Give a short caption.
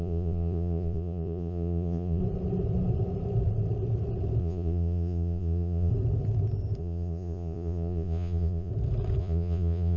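Steady low rumble of a gravel bike rolling along, picked up by a bike-mounted GoPro: tyre and wind noise.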